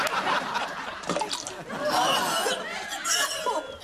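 Audience laughter, densest in the first second and then thinning out.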